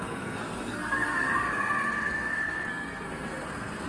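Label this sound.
horse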